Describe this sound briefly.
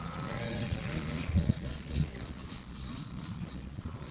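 Small dirt bikes, a Yamaha PW50 two-stroke among them, running and revving up and down in pitch in the distance as they ride the track.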